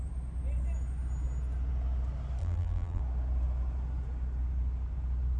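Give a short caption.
Loud steady low rumble of a vehicle.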